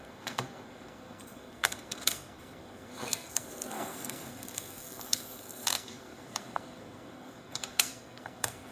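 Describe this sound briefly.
Sharp plastic clicks and snaps from the bottom case of an HP 245 G8 laptop as its edge is worked along the seam with a plastic card and fingers, the case clips catching and releasing at irregular intervals.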